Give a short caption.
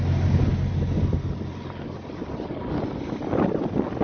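Blizzard wind buffeting the microphone in uneven gusts.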